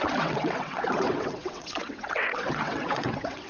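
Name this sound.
water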